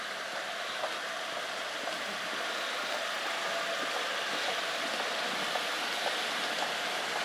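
Steady night-street ambience: an even hiss of slow-moving cars on the stone street, growing a little louder about two seconds in, with faint footsteps on the paving about twice a second.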